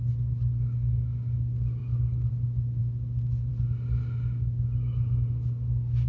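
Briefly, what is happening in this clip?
A steady low hum with an uneven rumble beneath it, like a motor or appliance running.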